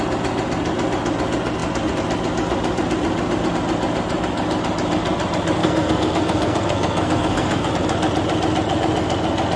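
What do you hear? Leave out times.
Honda NSR two-stroke engine idling steadily, with no revving.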